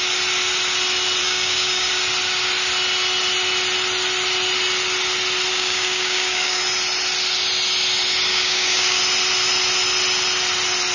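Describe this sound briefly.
DCA electric handheld router running steadily at speed while its bit cuts into a wooden board: a loud, even motor whine over the hiss of wood being cut.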